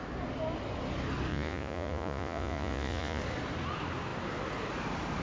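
City street traffic ambience: a steady wash of passing cars, with an engine rumble swelling about one and a half to three and a half seconds in as a vehicle goes by. Faint voices of people nearby.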